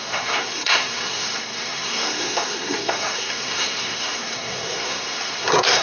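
Two knocks of objects set down on a wooden cutting board: a sharp one about half a second in and a louder one near the end, with faint handling sounds between.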